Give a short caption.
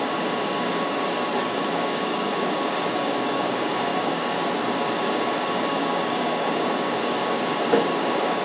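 Steady, even hiss with a faint steady tone mixed in, unchanging throughout: background noise of the nest camera's live audio feed.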